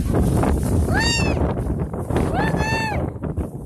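A young child's voice giving two high-pitched squeals, each rising and falling in pitch, the second longer, about a second and a half apart, over steady low rumbling noise.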